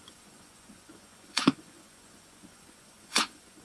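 A few sharp, short clicks over a quiet room: a quick pair about one and a half seconds in and a single click about three and a half seconds in.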